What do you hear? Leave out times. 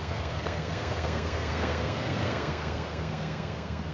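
Small waves breaking and washing up a beach.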